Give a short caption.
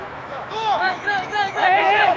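Players and coaches shouting on an outdoor football pitch, with thuds of the ball being kicked.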